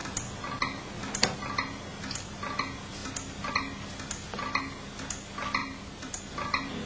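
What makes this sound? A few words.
clock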